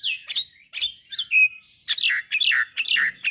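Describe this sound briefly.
A male Javan myna singing a loud, varied run of chattering and whistled phrases.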